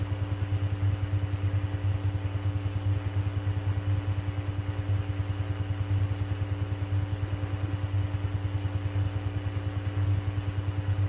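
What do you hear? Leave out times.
Steady low hum with a fine fast flutter and several fainter steady tones above it: the background noise of an air traffic control radio-frequency recording between transmissions.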